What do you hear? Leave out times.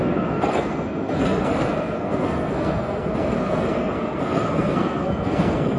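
Metro train passing close by in the subway tunnel: a loud, steady rumble of wheels on rails with faint clicks recurring at an even pace.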